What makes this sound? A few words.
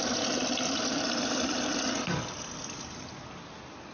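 washing machine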